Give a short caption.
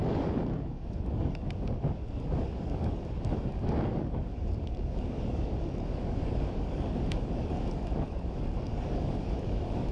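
Wind rushing over an action camera's microphone during a fast downhill run through deep powder: a loud, steady low rumble that swells and eases, with a few faint clicks.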